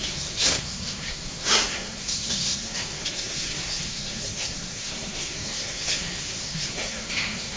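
Shower running steadily, with occasional short knocks and rustles.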